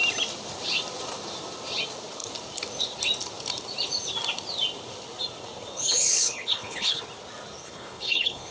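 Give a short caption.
Small songbirds calling: many short, high chirps and twitters scattered throughout.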